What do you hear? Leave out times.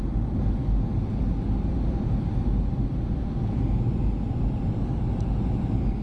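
Jet airliner cabin noise on approach: a steady roar of engines and rushing air heard inside the cabin, with a faint steady whine on top.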